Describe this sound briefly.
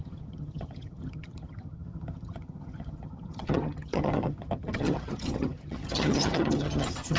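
Water slapping and splashing against the hull and outrigger floats of a small Philippine outrigger boat (bangka) over a steady low rumble.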